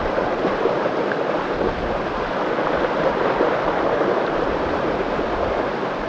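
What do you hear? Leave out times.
A creek's water running steadily: a continuous, even rush of flowing water.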